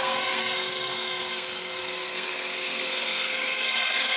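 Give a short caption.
HK-450 Pro TT electric 450-size RC helicopter flying: a steady high whine of motor and rotor with several tones stacked together.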